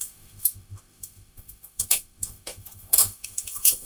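Scattered small metal clicks from a domestic knitting machine's needles and hand transfer tools as stitches are lifted and swapped to cross a two-by-two cable.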